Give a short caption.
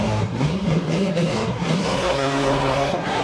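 Monster truck engine revving hard, its pitch climbing and dropping again and again as the truck accelerates and backs off.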